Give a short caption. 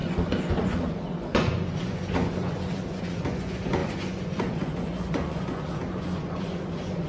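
Sponge scrubbing a metal wire dish-drying rack, with small clinks and knocks of the wires.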